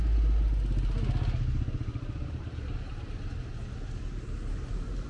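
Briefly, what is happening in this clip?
Street traffic.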